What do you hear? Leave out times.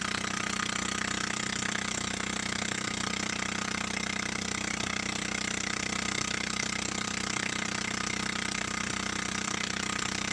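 Motorboat engine running steadily under way, with water rushing past the hull.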